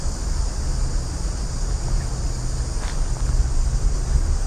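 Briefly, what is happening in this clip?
Outdoor ambience of a steady high-pitched insect chorus.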